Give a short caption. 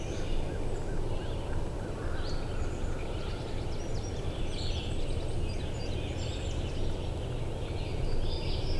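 Turkey calling in the woods.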